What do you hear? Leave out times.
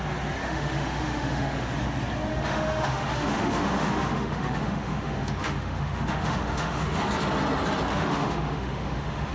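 Forklift engine running steadily as the forklift works alongside a flatbed trailer to unload sheet-metal pieces.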